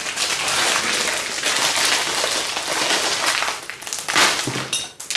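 Plastic bag of small candies crinkling and rustling steadily as it is handled, for about four seconds, followed by a few sharp clicks near the end.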